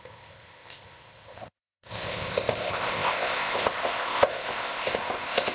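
Sliced luffa stir-frying in a hot pot: a steady, loud sizzle with the small clicks and scrapes of a wooden spatula stirring. The sizzle starts abruptly about one and a half seconds in, after a quiet stretch.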